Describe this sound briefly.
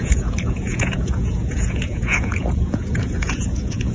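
A puppy faintly chewing and licking a small piece of bacon from an opened plastic Easter egg, with scattered small smacks and clicks.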